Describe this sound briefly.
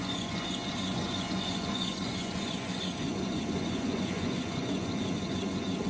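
Twin-screw snack extruder line running: a steady mechanical drone of motors and machinery with a low hum and several steady tones.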